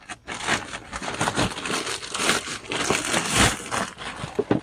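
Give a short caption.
Plastic poly mailer bag crinkling, rustling and tearing as it is cut and pulled open by hand, in irregular bursts with a few short pauses and scattered clicks.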